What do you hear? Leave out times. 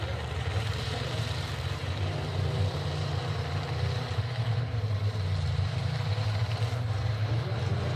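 Demolition derby trucks' engines running hard throughout, revving up and down repeatedly as they push against each other.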